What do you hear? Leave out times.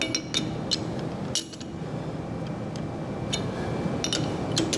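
Light, irregular metallic clinks and taps of a steel scale and chuck key against the jaws of a four-jaw lathe chuck as the jaws are set and measured, about a dozen sharp clicks.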